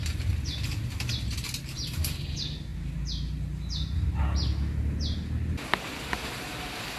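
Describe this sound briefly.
Rustling and wing-flapping of an adult coucal moving at its nest of dry bamboo leaves.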